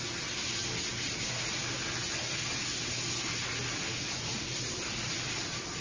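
Water hissing steadily from a handheld hose spray nozzle as a soapy dog is rinsed in a tiled wash tub.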